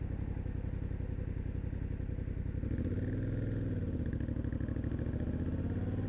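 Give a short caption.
Yamaha Ténéré 700's 689 cc parallel-twin engine idling steadily.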